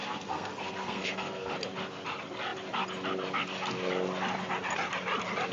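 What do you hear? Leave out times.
Two dogs digging and nosing in a dirt hole: many short scratching and sniffing noises, with panting.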